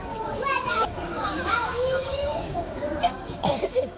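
Young children's voices talking and playing, with two sharp knocks near the end.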